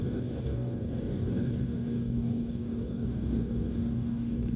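Cabin noise of a Boeing 717-200 in descent on approach, heard from the seat beside its rear-mounted Rolls-Royce BR715 turbofan: a loud, steady low roar with a constant hum running through it.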